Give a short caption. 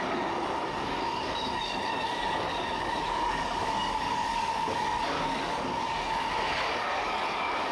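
Long freight train of container and stake wagons rolling past, wheels clattering over the rail joints, with a steady high wheel squeal throughout.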